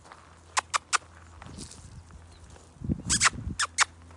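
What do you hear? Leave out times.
Footsteps crunching on gravel, with a low steady hum underneath.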